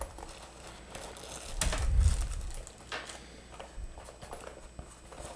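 Plastic wrapping crinkling as a plastic-wrapped cable package is handled and taken out of a headphone carrying case, with scattered light clicks. A louder patch of handling noise comes about one and a half seconds in.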